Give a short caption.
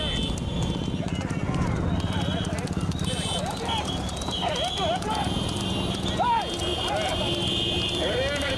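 Racing horse's hooves clip-clopping on the asphalt road as it pulls a light two-wheeled race cart, over steady road and motorbike noise.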